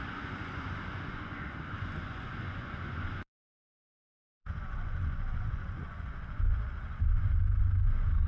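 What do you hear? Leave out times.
Go-kart engine heard from a camera mounted on the kart.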